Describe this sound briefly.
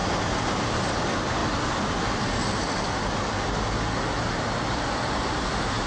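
Steady road traffic: cars, vans and trucks passing on a busy multi-lane city road.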